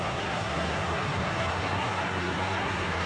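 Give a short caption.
Car engines running as a convoy of cars moves slowly along a wet road, with people's voices over them.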